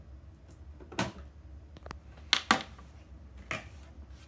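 Cardboard box being opened and handled: four short, sharp knocks and scrapes, the loudest a quick pair about two and a half seconds in.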